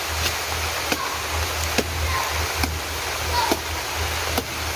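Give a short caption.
Bolo knife chopping into the soft, fibrous trunk of a banana plant, cutting it down to harvest its mature bunch.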